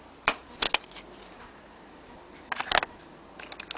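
Plastic clicks and knocks from the black case of a vintage gramophone needle sharpener being handled and set into its cardboard box. There are a few sharp clicks in the first second, a cluster of clicks about three seconds in, and lighter ticks near the end.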